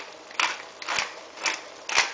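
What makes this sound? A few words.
pepper mill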